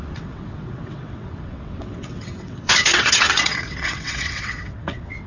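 A sudden smash about two and a half seconds in as hard objects hit a concrete walk and break, with pieces clattering and scattering for about a second. A piece keeps ringing and rattling as it settles, and there are a couple of small clicks near the end.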